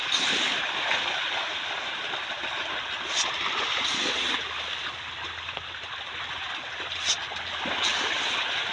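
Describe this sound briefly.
A packed shoal of pangasius catfish thrashing at the pond surface, a continuous churning and splashing of water.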